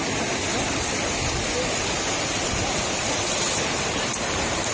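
Steady rush of flowing river water over rocks.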